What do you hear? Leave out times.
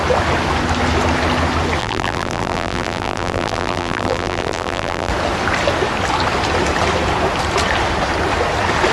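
Small waves lapping and trickling on a sand and pebble shore, a steady wash with scattered small ticks, over a steady low rumble.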